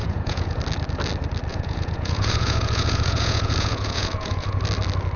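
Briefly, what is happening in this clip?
Motorcycle engine running while riding a gravel dirt track, its pitch rising and falling in stretches as the throttle opens and closes. A steady hiss and many small clicks and rattles run throughout.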